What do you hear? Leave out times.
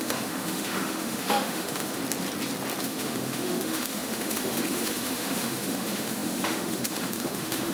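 Hida beef sizzling on a wire-mesh grill over glowing charcoal.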